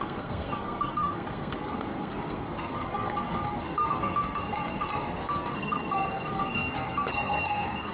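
Bells on a train of pack mules ringing irregularly as the animals walk past close by, with light knocks of hooves on the stony path.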